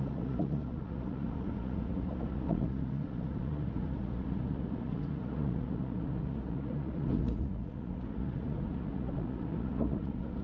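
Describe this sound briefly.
Car driving at freeway speed: a steady hum of road, tyre and engine noise, with a few light knocks scattered through it.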